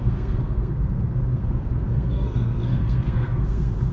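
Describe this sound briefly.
Car driving along wet pavement, heard from inside the cabin: a steady low rumble of tyre and engine noise.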